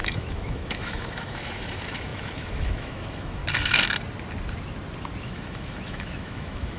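A plastic toy tractor being handled: a few light clicks and one short rattle about three and a half seconds in, over a steady low outdoor rumble.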